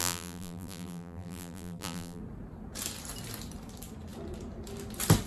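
Small plastic bag rustling and tiny plastic minifigure parts being handled, in a few short scratchy bursts, with one sharp click a little after four and a half seconds in.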